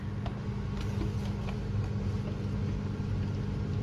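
A steady low electrical hum with an even hiss over it, and a single light click right at the start.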